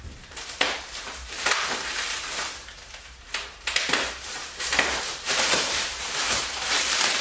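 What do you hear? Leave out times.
Plastic packaging wrap crinkling, crackling and tearing as it is cut and pulled off a new seat, in irregular rustles and crackles throughout.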